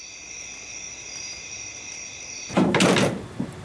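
Steady high chirring of night insects, then about three seconds in a wooden door opens with a loud clunk and rattle, followed by a couple of softer knocks.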